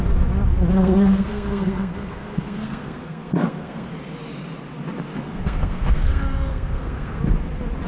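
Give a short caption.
Honeybees buzzing as they fly in close past a birdbath and land to drink, the buzz rising and fading with each pass.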